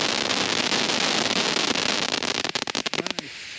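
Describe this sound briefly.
Consumer firework going off.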